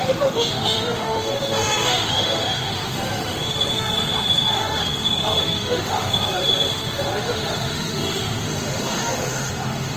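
Indistinct voices talking over a steady low hum.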